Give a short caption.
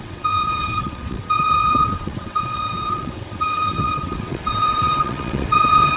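Backup alarm on a Mack rear-loader garbage truck beeping steadily as the truck reverses, over its diesel engine running.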